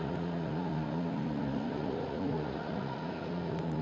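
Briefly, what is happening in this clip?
Mercedes-Benz Citaro G C2 articulated city bus running: a steady engine drone that steps up and down in pitch several times, with scattered sharp rattles and knocks.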